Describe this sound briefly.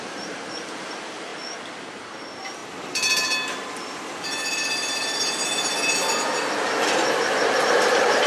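PCC streetcars running on street track.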